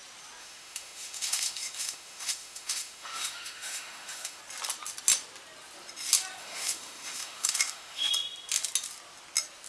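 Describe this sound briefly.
Climbing perch being scaled and cut against the blade of a boti, the fixed, upright curved blade of a Bengali kitchen.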